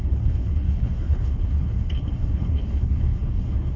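A steady low rumble of background noise, with a few faint, light clicks about two and three seconds in as hands work inside the printer's head area.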